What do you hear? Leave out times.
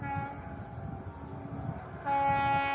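Indian Railways WDP 4D diesel locomotive sounding its air horn in a series of blasts.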